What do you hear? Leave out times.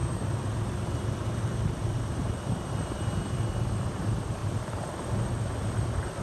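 Hughes 500D helicopter running on the ground with its main rotor turning: a steady pulsing rotor beat under a constant high turbine whine.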